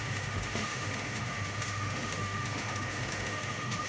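A steady low machine hum with a thin constant whine over it, as from a motor running in the kitchen, under faint frying in the pan. A couple of light taps of the wooden spatula on the pan come about a second in and near the end.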